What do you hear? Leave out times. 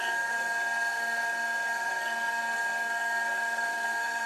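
Denford Orac CNC lathe running with its spindle turning.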